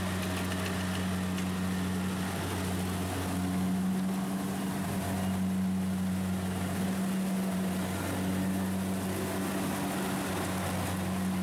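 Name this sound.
combine harvester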